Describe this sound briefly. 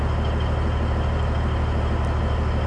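Peterbilt 362 cabover semi truck's diesel engine idling, a steady low drone.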